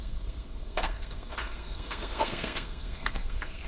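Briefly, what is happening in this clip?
Insects trilling steadily in a high, even tone, with scattered sharp clicks and light clatter as hands work the knob and parts of a round kerosene heater.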